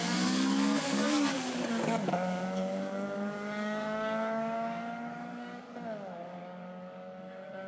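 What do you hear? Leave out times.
A street car accelerating hard past.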